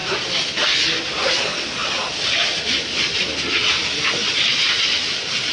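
Water hose spraying a jet onto cattle: a continuous hiss that swells and fades as the spray sweeps across their hides and spatters on the wet floor.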